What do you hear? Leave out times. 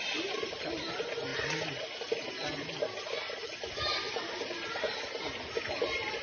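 Indistinct, unintelligible chatter of several people, over the steady trickle of running water from a river.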